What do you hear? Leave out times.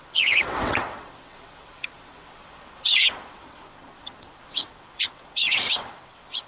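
Young bluebirds calling.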